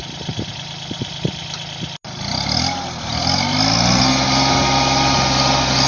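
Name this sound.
tractor engine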